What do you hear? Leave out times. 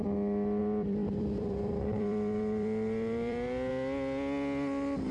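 Motorcycle engine running while riding, its pitch sliding down.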